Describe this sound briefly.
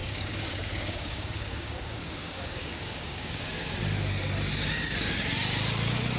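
Road traffic passing: motor scooter and truck engines running.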